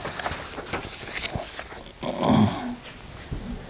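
Sheets of paper rustling and being shuffled on a desk. About halfway through comes a brief, louder vocal sound from a man, not words.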